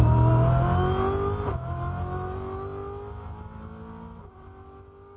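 Brabham BT62's V8 engine accelerating hard, its pitch climbing and dropping back twice as it shifts up. The sound fades steadily away to near silence.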